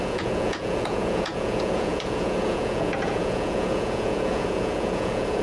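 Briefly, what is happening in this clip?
Steady motor hum from the workshop machinery.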